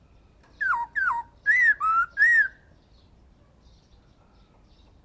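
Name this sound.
laughingthrush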